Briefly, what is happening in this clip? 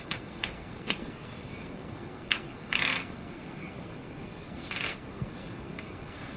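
A small metal scoop faintly clicking and scraping as powder is tapped into a milligram scale's metal weighing pan.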